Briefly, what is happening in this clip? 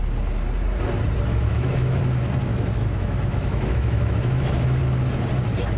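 Semi truck's diesel engine and drivetrain heard from inside the cab, a steady low rumble as the loaded truck pulls through a roundabout and picks up speed onto the highway.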